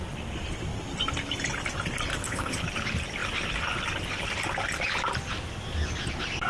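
Water pouring from a plastic jug into a steel kadai, a steady splashing trickle that swells and stops about four and a half seconds in.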